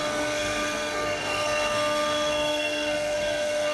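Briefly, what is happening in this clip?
CNC wood router running at a steady pitch as its bit carves into a wooden panel, with continuous cutting noise.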